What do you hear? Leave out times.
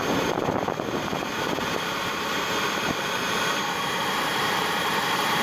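JetCat 160SE model jet turbine heard from a camera mounted on the jet, over a steady rush of airflow.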